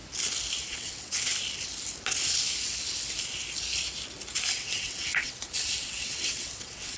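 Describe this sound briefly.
Small foam beads crackling and crunching in slime as they are stirred with a plastic spatula in a glass bowl and kneaded by hand.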